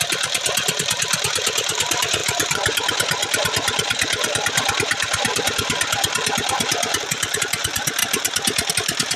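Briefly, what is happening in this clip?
Single-cylinder Peter stationary diesel engine running steadily with a rapid, even firing beat as it drives a belted centrifugal irrigation pump, with water gushing and splashing from the outlet pipe into a tank.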